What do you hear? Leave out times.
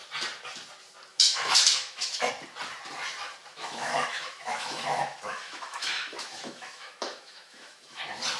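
Two dogs play-fighting, whining, yipping and barking in irregular bursts.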